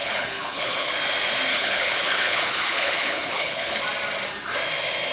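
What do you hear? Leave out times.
1995 Hurco 5M CNC vertical milling machine running under power.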